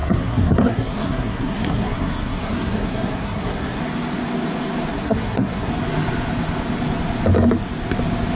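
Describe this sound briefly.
Steady background hum with a few brief taps and knocks from handling small copper wire and pliers on a tabletop.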